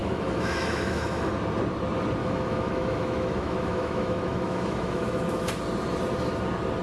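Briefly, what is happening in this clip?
Running noise of a Keisei 3400 series field-chopper electric train heard inside the car as it slows into a station: steady rumble of wheels and motors.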